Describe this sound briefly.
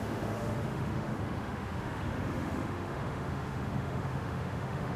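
Downtown city street ambience: continuous road traffic, with vehicle engines and tyres making a dense, steady hum.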